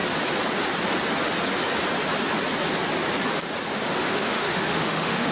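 Steady, even rushing of a stream's running water, with a single sharp click about three and a half seconds in.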